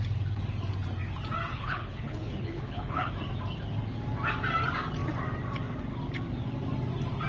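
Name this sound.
chicken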